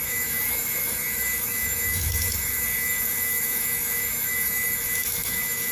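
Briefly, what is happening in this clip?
IBM PC Server 315 running with a steady hum of fans and drives and a thin, steady high tone.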